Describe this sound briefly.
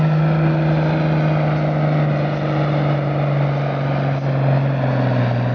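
Farm stock pulling tractor's diesel engine running hard under the load of the pulling sled.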